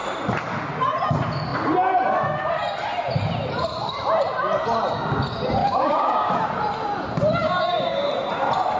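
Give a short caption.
Overlapping voices of players and spectators talking and calling out in a large, echoing sports hall, with volleyballs bouncing on the floor. A whistle sounds briefly a few times.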